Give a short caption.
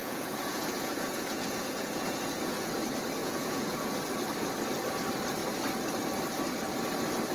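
A sugar beet piler running: a steady machinery drone and the rattle of beets tumbling through the hopper and over the rollers.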